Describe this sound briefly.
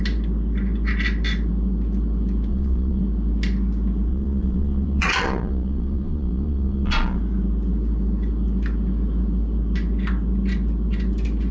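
Light metallic clicks and clinks of hand tools working on the engine, scattered irregularly over a steady low hum.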